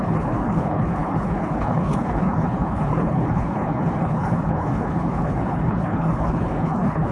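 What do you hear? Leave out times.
Cabin noise in a Boeing 777-300 climbing after take-off: the Rolls-Royce Trent 800 turbofans running steadily at climb power, with a low hum under a rush of airflow, heard from inside the cabin.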